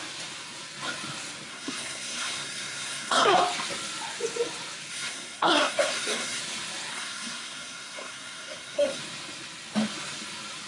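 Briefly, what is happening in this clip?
A person coughing, gagging and heaving in sudden loud fits several times, the body's reaction to choking on a dry mouthful of cinnamon. A steady rushing noise runs underneath.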